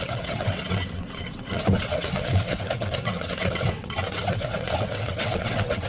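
Wire whisk beating eggs and sugar in a glass bowl: a fast, steady clicking of the whisk's wires against the glass, with one louder knock about two seconds in.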